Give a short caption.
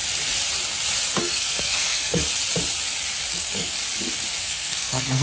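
Pork, potatoes and banana flower stir-frying in oil in a nonstick wok: a steady sizzle.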